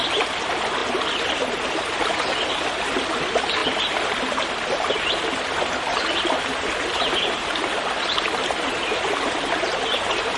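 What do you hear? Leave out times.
A flowing stream: a steady rush of running water with small trickling splashes.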